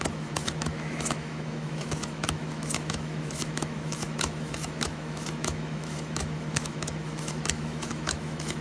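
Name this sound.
trading cards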